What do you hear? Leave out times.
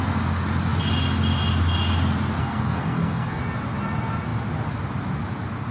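Steady rumble of road traffic with vehicle horns tooting.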